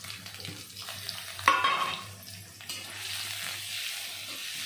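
Sliced onions frying in hot oil in a steel kadai as they are stirred: a sharp metallic clang about two seconds in, then a steady sizzle that grows louder from about three seconds in.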